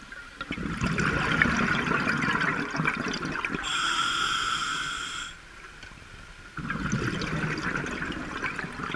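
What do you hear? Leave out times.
A scuba diver breathing through a demand regulator underwater.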